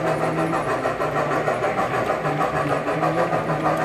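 O gauge model freight train rolling past on the track: a steady rolling rumble and clatter of wheels on the rails.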